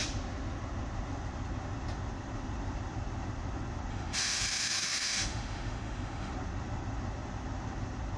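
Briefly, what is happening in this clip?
Diesel passenger trains standing with their engines idling, a steady low rumble.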